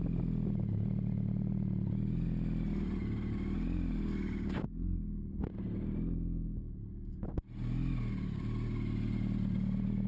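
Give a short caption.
2007 Yamaha R1's inline-four engine running at a steady idle through M4 aftermarket mufflers.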